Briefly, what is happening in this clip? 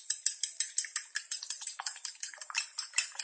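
Metal fork beating raw eggs in a ceramic bowl: rapid clinking strokes of the tines against the bowl.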